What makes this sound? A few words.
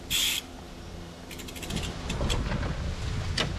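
bicycle hub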